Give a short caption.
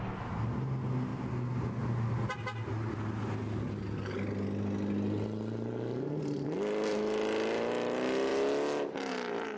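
Several high-performance car engines accelerating and revving one after another as the cars pass.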